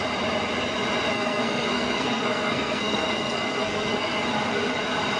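Hopper wagons of a coal train rolling past close by: a steady, unbroken rush of steel wheels on rail with several constant whining tones running through it.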